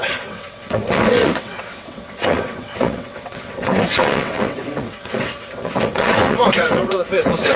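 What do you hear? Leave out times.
Wrestling match in a ring.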